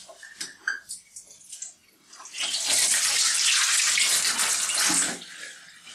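A water tap running with hands being rinsed under it for about three seconds, starting a couple of seconds in, after a few faint knocks.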